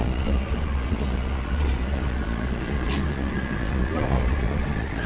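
Train running: a steady low rumble, with two short hisses and a thin steady whine that comes in about four and a half seconds in.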